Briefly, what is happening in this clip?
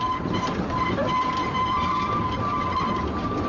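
The 1924 steam locomotive Wee Georgie Wood running on 610 mm gauge track, heard from on board: a steady rumble and rattle of the engine and wheels, with a high wheel-flange squeal coming and going on the curve.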